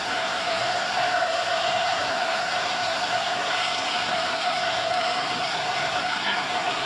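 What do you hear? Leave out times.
GIDUE MASTER Combat flexographic label press running: a steady machine hum and hiss with one constant high whine throughout.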